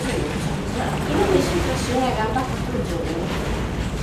Venise, Italie - Waiting zaporetto
Waiting for vaporetto at Zitelle, Venezia, Zoom H6